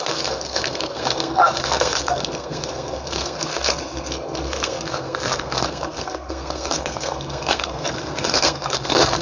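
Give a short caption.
Bubble wrap and a thin plastic bag being unwrapped by hand: continuous crinkling with many short, sharp crackles.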